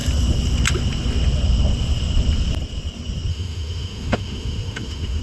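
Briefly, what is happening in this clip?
Wind rumbling on the microphone.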